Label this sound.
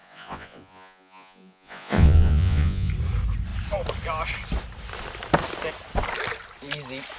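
anglers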